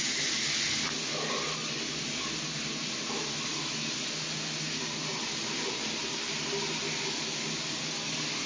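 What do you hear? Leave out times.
Shower running steadily: an even, continuous rush of water spraying from the shower head and falling.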